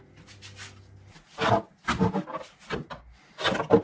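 Hands pressing and rubbing black pads into place on a car floor pan lined with sound-deadening mat: a few short scuffing rubs, the last around the end.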